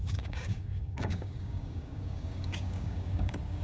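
A car's power window motor lowering the side window, over the low, steady hum of the car's idling engine, with a few light clicks.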